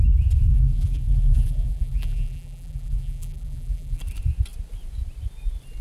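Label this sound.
wind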